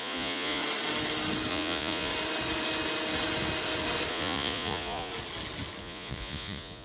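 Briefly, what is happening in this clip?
Sujata Dynamix 900-watt mixer grinder running in its small dry-grinding jar, pulverising hard whole spices (cardamom pods in their husks, nutmeg, mace) into a fine powder. A loud steady motor whine sits over the noise of the grinding.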